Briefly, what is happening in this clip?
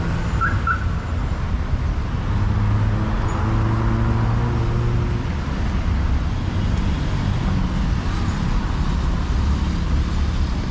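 Car running in city traffic: a steady engine and road rumble.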